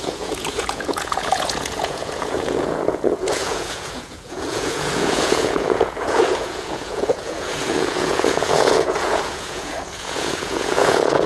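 Large sponge squeezed and plunged by gloved hands in a metal tub of sudsy water: wet squelching and sloshing with foam crackle, in several swells a couple of seconds apart, loudest near the end.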